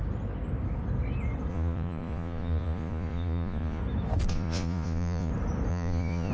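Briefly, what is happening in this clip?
Steady outdoor urban background noise, a continuous rumble and hiss.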